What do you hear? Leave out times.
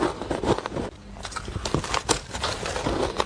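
Close-up crunching of shaved ice and freezer frost being bitten and chewed: dense, crackly crunches bite after bite.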